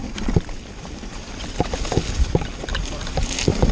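Mountain bike clattering down a rough dirt trail: irregular knocks and rattles from the bike and tyres over roots and rocks, with a low wind rumble on the helmet camera's microphone.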